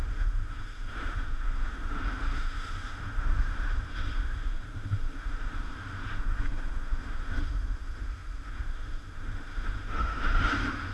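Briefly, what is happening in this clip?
Wind buffeting a moving helmet camera's microphone as a rider slides down a groomed ski run, with the hiss and scrape of edges on packed snow.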